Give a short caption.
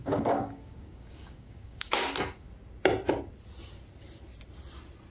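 Metal clinking and scraping in several short bursts as a four-jaw scroll chuck is unscrewed from the lathe's threaded headstock spindle and set down on the bench.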